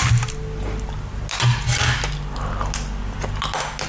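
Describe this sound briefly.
Close-miked eating sounds: biting and chewing chocolate, a solid bar and chocolate-coated balls, with frequent crisp crunches and clicks over a faint steady low hum.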